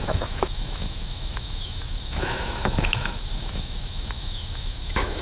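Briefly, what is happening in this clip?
Steady high-pitched chirring of insects in summer waterside vegetation, with a few faint clicks.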